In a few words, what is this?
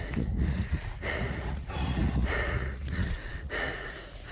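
breathing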